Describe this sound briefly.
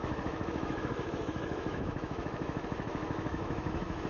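Coleman BT200X mini bike's small single-cylinder four-stroke engine running steadily under way.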